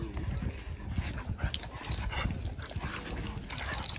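Two dogs, a husky and a black dog, play-wrestling, heard faintly: paws scuffling and patting on dirt and grass, with a brief faint vocal sound just after the start.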